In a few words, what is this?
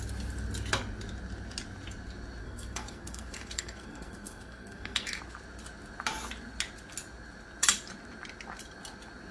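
kitchen utensils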